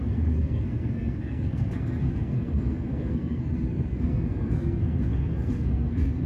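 Double-stack intermodal train of container-laden well cars rolling past, a steady low rumble of steel wheels on rail with a few faint clicks.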